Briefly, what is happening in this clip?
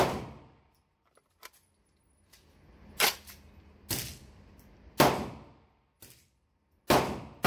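A string of about a dozen 12-gauge slug shots from semi-automatic bullpup shotguns, each a sharp bang with a short echoing tail, fired singly and in quick pairs as the actions cycle.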